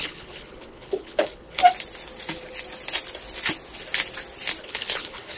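Plastic bubble wrap crinkling and rustling as hands work it off a small cardboard box, making an irregular run of crackles.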